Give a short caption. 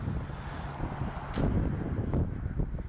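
Wind buffeting the camera microphone outdoors: an uneven low rumble that swells in gusts.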